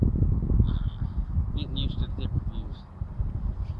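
Wind buffeting the microphone as a steady low rush, with a few short bird calls about a second in and again around two seconds.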